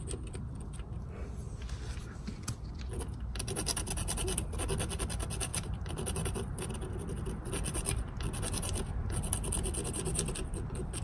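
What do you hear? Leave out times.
Tip of a Dupli-Color touch-up paint pen scratching and dabbing along the gouged edge of an aluminium alloy wheel, a long run of short, irregular scratchy strokes.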